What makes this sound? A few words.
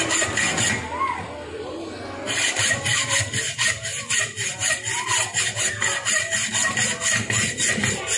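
hacksaw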